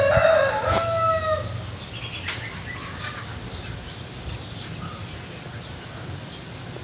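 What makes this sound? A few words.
rooster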